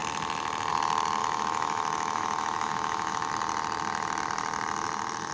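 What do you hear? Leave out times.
Märklin 3468 H0 model diesel locomotive running on track: its electric motor whirs steadily with the rumble of wheels on the rails.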